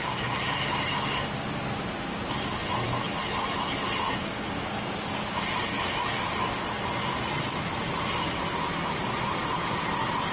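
Metal lathe turning a 3-inch DOM mild steel driveshaft tube while the cutting tool faces and deburrs its end to square it up: a steady machine noise with the scrape of the cut.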